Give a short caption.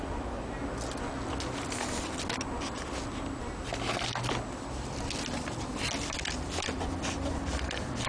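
Kodak Junior folding camera handled up close: scattered sharp clicks and knocks from its parts.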